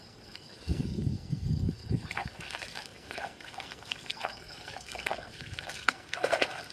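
Hands splashing and dribbling in shallow muddy water while groping along a bank for fish, with many small sharp splashes through the second half. A low rumble about a second in, and an insect's high pulsing drone at the start.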